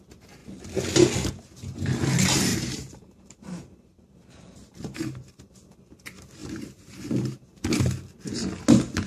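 Irregular handling and shuffling noises as a cordless impact wrench is picked up, moved and set down on a stone countertop; the wrench itself is not running.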